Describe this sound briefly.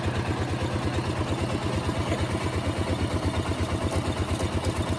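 Small engine driving a street sugarcane juice crushing machine, running steadily with a rapid, even thumping.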